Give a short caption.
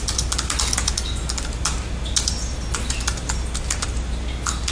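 Typing on a computer keyboard: faint, irregular runs of quick key clicks broken by short pauses.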